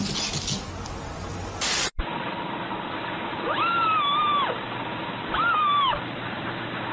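A cat meowing twice, each a drawn-out meow that rises, holds and falls, the second one shorter, over a steady hiss. Before the meows there is a short burst of noise.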